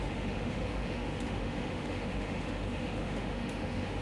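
Thick chicken curry gravy simmering faintly and steadily in a pan, with a faint steady hum underneath.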